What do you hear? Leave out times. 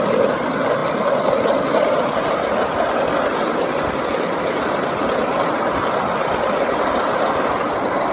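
Ridable miniature steeple cab locomotive and its train running along a small-gauge track.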